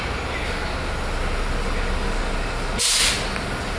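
An electric shuttle bus standing at a stop, heard from inside the cabin: a low steady hum, then about three seconds in a short, loud hiss of compressed air released from the bus's air system.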